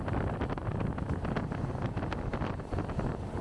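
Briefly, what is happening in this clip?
Wind buffeting the microphone at the open door of a passenger coach, over the steady running noise of the train moving at speed along the track.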